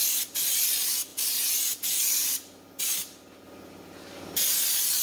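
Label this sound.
spray gun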